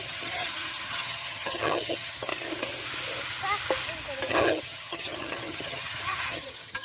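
Chicken pieces sizzling in oil in a kadai while a spatula stirs them, with irregular scrapes against the pan.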